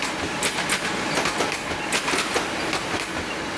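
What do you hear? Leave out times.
Passenger electric multiple-unit trains passing close, their wheels clicking over the rail joints.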